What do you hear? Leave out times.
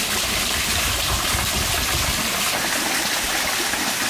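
A stream flowing: a steady rush of running water.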